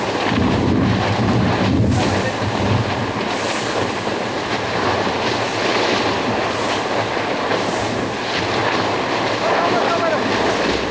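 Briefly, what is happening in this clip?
Outdoor ambience at the rim of an active volcano's lava lake: wind on the microphone and people's voices over a steady rushing noise like surf.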